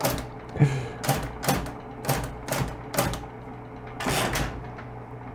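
Bendix G15 electric typewriter being typed on, its motor humming steadily under about ten separate mechanical key-and-hammer clacks. The type hammers swing but fall short of the platen, so there is no hard strike on the paper, and he calls it less noise than expected. The cause turns out to be the impression lever set all the way to F.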